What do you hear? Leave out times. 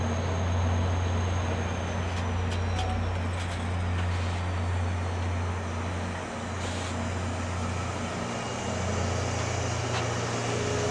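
VIA Rail passenger train rolling slowly by behind two EMD F40PH-2D diesel locomotives, slowing for a station stop: a steady low diesel engine rumble that fades as the locomotives draw away, over the rumble of the passing cars.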